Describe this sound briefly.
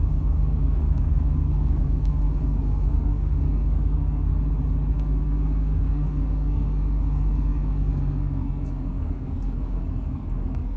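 Car driving along a road.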